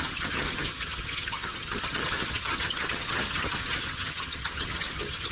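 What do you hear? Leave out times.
Steady rain falling, with many separate drops ticking on surfaces and a few louder single drips now and then.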